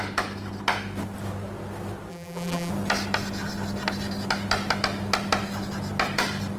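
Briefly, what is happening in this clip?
Chalk writing on a chalkboard: a quick run of taps and scratches as letters are written.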